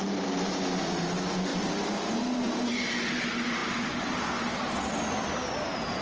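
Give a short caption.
Turbocharged diesel pulling tractor running flat out under load, its engine note wavering up and down as it pulls the sled.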